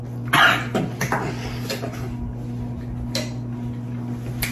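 A person chewing a mouthful of pasta, with a few faint mouth clicks and one short louder sound about half a second in, over a steady low hum.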